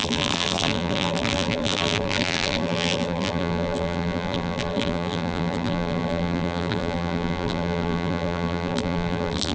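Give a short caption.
A corkscrew being worked into a wine bottle's cork.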